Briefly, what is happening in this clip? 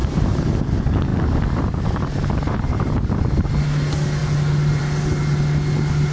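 Suzuki 90 hp outboard motor driving a small motorboat at steady planing speed, a constant engine drone with the rush of water.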